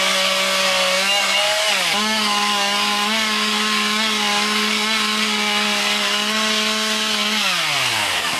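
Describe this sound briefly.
Gas chainsaw revving up and cutting through tree limbs. There are two long cuts.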